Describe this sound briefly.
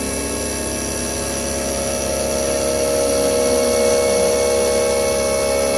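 CNC milling machine running, its spindle driving an end mill through a connecting-rod blank with a steady whine.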